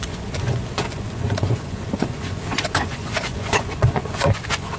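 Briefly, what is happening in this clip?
Handling sounds of an electric dip-style crepe maker and thin crepe wrappers: scattered light clicks and knocks as the pan is set down and lifted and crepes are laid on the board.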